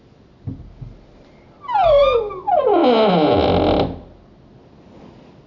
Soundscapes > Indoors
Creaking wooden door v11
Door, Room, Wooden